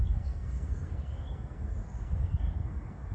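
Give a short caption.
Wind buffeting the microphone in an uneven low rumble.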